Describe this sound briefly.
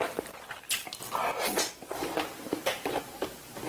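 Close-miked eating: a person biting into and chewing sausage, rice and braised kimchi, with a steady stream of wet mouth smacks and small crunches and a few sharper clicks now and then.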